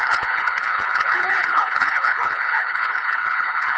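Studio audience applauding: dense, steady clapping throughout, with a few voices calling out in the crowd.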